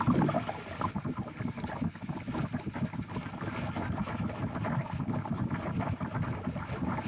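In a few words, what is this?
water splashing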